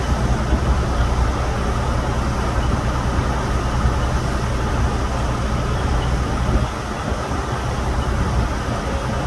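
Fire engines' diesel engines running steadily, driving the pumps that feed charged hose lines, a continuous low rumble.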